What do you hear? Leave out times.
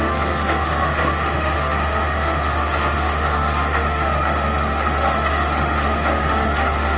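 Komatsu D41E crawler bulldozer running steadily with a low diesel drone while pushing and spreading gravel, with faint clinks scattered through it.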